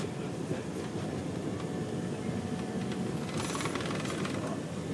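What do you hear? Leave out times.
Jet airliner rolling down the runway, heard from inside the cockpit: a steady rumble of wheels and engines that builds louder.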